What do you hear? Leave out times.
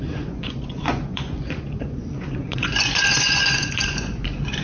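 Close-up eating sounds: wet chewing of squid with many small mouth clicks, and utensils and dishes clinking.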